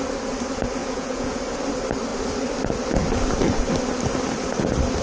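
Honeybees buzzing in a steady hum around an opened hive, with several sharp short clicks or taps scattered through it.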